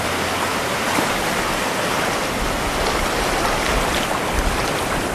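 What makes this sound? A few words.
ocean waves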